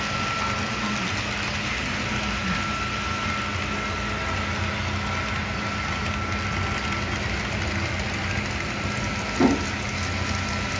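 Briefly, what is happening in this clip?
HO scale model trains running on a layout.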